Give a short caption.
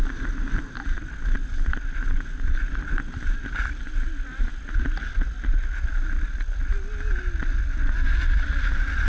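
Skis sliding and scraping over packed snow on a downhill run, with wind rumbling across the microphone.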